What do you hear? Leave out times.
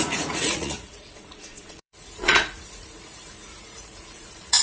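Metal ladle scraping and clattering against a metal cooking pot while stirring fried onions and cashews in oil.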